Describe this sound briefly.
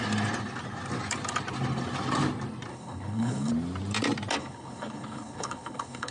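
Hand-tool and part handling at a van's engine bay: scattered metal clinks and knocks of tools and fasteners and a plastic cover panel being fitted back into place.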